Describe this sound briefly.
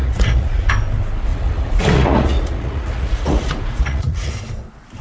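Metal clinks, knocks and scrapes as a worn-out bicycle bottom bracket, its ball bearings gone, is worked out of the frame's shell with a tool.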